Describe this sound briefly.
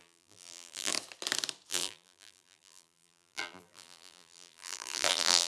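Kitchen knife cutting through a crisp seedless watermelon's rind and flesh in several bursts.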